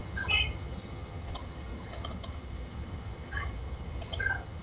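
Computer mouse buttons clicking in short groups: a single click, a quick pair, three rapid clicks, then another pair near the end.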